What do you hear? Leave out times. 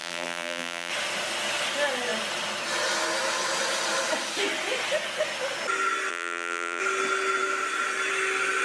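Vacuum cleaners running in three short clips in a row: a steady hiss of suction throughout.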